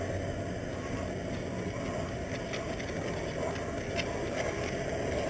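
Bicycle rolling on a paved road: a steady, muffled low rumble of tyres and wind, with a few faint ticks in the middle.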